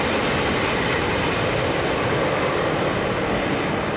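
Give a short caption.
Boeing 777-200ER's twin jet engines on landing approach, passing low overhead.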